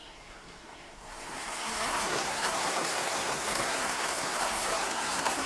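Running water of a small creek rushing over riffles, a steady even hiss that swells up about one and a half seconds in and then holds steady.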